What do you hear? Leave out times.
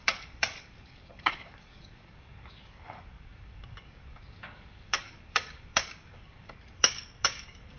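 Hammer striking a chisel to chip old mortar out of a stone wall: sharp, ringing metallic taps in quick runs of two to four, with pauses between the runs.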